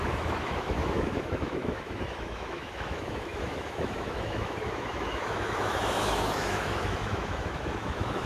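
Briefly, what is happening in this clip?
Steady traffic noise from passing vehicles, swelling and fading several times over a low rumble.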